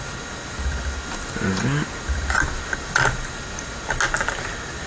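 A few sharp clicks and knocks, the loudest nearly three seconds in: mineral specimens being handled and set down on a wooden table.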